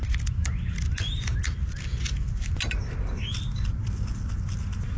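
A few light clicks and scratches from handling a plastic and metal mounting plate against brick and marking the brick with a pencil, over a low steady rumble.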